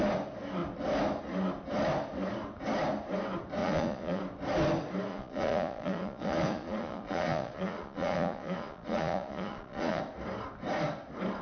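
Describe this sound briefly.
Roubo-style frame saw resawing a small block of walnut by hand.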